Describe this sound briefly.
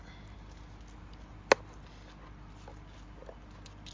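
Scattered light clicks and knocks of meat, bowl and utensils being handled while a marinade is prepared.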